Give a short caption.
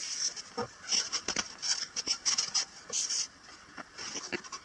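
Cloth rag wiping oil onto a wooden board.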